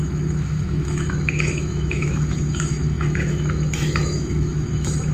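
Wet squelching and soft clicks of raw chicken pieces being worked by hand into a spice-and-oil marinade in a steel bowl, irregular and short, over a steady low hum.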